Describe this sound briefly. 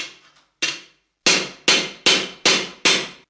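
Hand hammer striking a curved steel armour plate over a steel stake, each blow a sharp metallic clang with a short ring.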